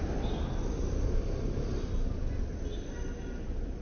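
Suzuki Burgman Street 125 scooter's single-cylinder engine running while riding slowly in city traffic, a steady low rumble mixed with road and traffic noise.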